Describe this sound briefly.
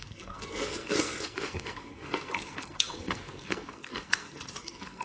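Close-miked eating of kimchi stew: wet chewing and slurping of the broth, with louder bursts now and then.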